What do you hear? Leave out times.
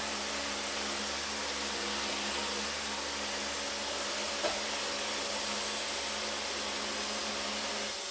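Neato D7 robot vacuum running, a steady machine hum from its suction motor and brush.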